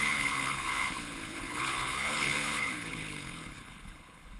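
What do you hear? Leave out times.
Dirt bike engine revving up and down as the rider works the throttle over the course.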